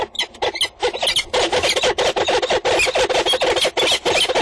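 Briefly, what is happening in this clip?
Peregrine falcons calling in a fight at the nest ledge: harsh, rapid cackling calls.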